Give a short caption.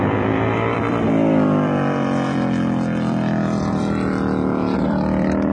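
Harley-Davidson bagger motorcycles' V-twin engines at full throttle in a drag run.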